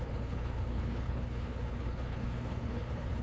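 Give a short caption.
Steady low machinery drone with a constant hum and several held tones, typical of a ship's engine running.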